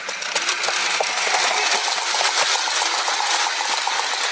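Gauge One model freight train passing close by: a dense, rapid rattling clatter of its wheels and wagons on the track, growing louder about one and a half seconds in.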